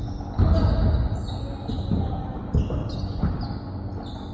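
Basketball game on a court: a basketball bouncing on the floor in repeated thuds, with short high-pitched squeaks of sneakers on the court.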